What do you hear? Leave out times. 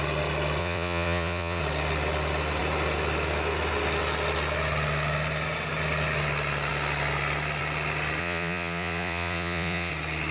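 Loaded Dongfeng Trường Giang truck's diesel engine running steadily under load as it hauls logs up a dirt track, with a low drone. It grows gradually quieter as the truck pulls away.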